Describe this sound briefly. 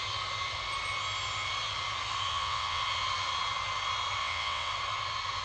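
Boeing B-52's eight Pratt & Whitney TF33 turbofans running at low power, a steady jet whine of several high tones over a low rumble.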